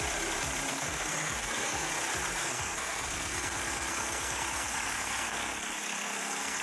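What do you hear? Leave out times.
Piper Pacer's uncowled piston engine running steadily at idle, its propeller turning.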